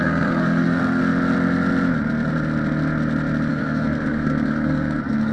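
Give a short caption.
Motorcycle engine running on the road.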